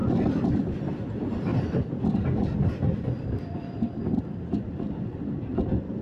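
Running rumble of a moving JR 205-series electric commuter train heard from inside the car, with irregular clacks of wheels over rail joints, as two long-distance trains pass close by on the adjacent track. The noise eases off gradually toward the end.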